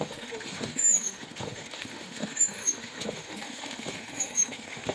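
Water splashing and irregular clicks and knocks as live blue swimmer crabs are handled and washed on a steel plate.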